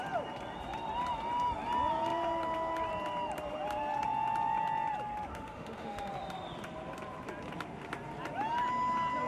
Cheering in a baseball setting
clapping, cheering, crowd, baseball, sports, applause, ballpark